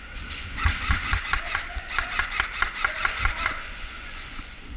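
Airsoft rifle firing a quick string of single shots, about five a second, about fourteen sharp cracks, starting about a second in and stopping after about three seconds.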